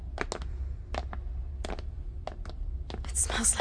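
Low, steady room hum with soft, scattered clicks at uneven intervals. Near the end comes a breathy, whisper-like voice sound.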